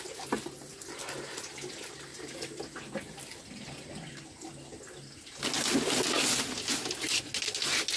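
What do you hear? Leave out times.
Bamboo kindling and dry corn cobs catching in an open hearth fire.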